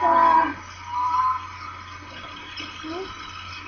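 Short voiced sounds from a person in three brief bursts, not clear words, over a steady low hum.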